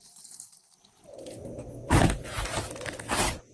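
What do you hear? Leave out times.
Glossy slime being worked by hand, with irregular sticky pops, crackles and tearing sounds as it is pressed and pulled apart.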